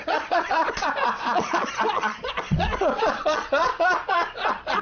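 Two men laughing together, loud and continuous.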